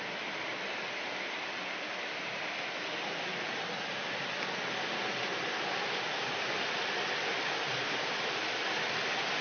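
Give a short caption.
Weaver O gauge GG1 model locomotive and its thirteen passenger cars rolling along the track: a steady rushing noise of wheels on rail.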